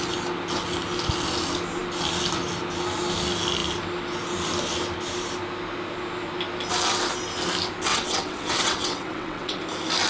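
Several small wheeled robots driving about, their little drive motors whirring with a steady hum, mixed with irregular scratchy, rattling bursts as they move across the floor.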